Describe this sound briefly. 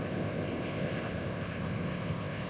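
Kubota DC-105X rice combine harvesters working, a steady engine-and-machinery drone that grows gradually louder as one machine comes closer.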